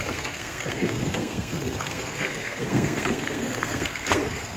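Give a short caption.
Rowboat moving on calm water: soft, irregular splashes and drips of oars over a steady faint hiss of outdoor air.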